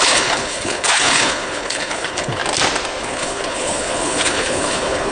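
Clear plastic laminating film crinkling and rustling as it is pulled and handled at a roll laminator, in a few short bursts. The loudest come near the start and about half a second in, over a faint steady hum.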